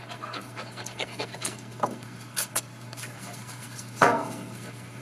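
A dog panting close up, with many short faint rustles and one short, louder sound about four seconds in.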